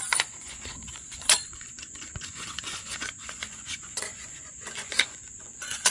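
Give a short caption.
Irregular clicks, taps and light scraping of small hard objects being handled, with a few louder knocks, over a faint steady high-pitched whine.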